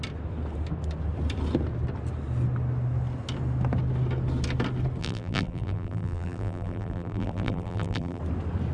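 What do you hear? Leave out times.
A boat's outboard motor idling steadily with a low hum, with scattered clicks and knocks of fishing gear and the landing net being handled on the deck.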